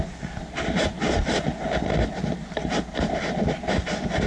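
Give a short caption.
FURminator deshedding brush raking through a fluffy Welsh corgi's thick coat in quick, irregular scraping strokes as loose undercoat is pulled out.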